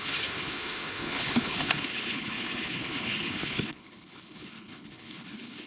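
Broth inside a green bamboo tube heating over a wood fire, steam hissing and liquid sizzling where it seeps onto the hot bamboo, with a few sharp crackles from the fire. The hiss drops suddenly quieter about two-thirds of the way through.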